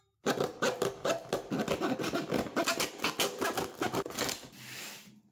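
Fine-tooth hand saw cutting through a cardboard blister card, rapid back-and-forth rasping strokes starting about half a second in, then a short smoother scrape near the end.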